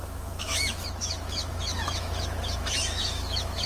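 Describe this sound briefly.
Green parakeets calling.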